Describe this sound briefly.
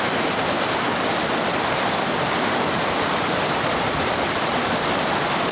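Mountain stream running shallow over boulders and stones: a steady, even rush of water.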